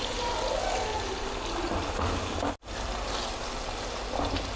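Water pouring from a steel jug into a pan of chicken masala, a steady trickling splash. A few light knocks of a spatula in the pan come about two seconds in and again near the end.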